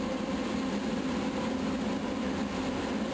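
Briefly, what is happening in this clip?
Trenitalia electric high-speed train rolling slowly along a station platform, a steady loud hum.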